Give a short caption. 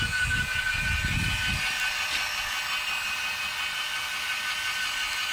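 Geared 12 V cordless-drill motor in a homemade gate-opener arm whining steadily as it swings a wooden gate, run slowed down for calibration.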